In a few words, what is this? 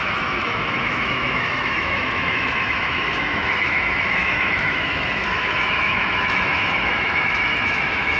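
model train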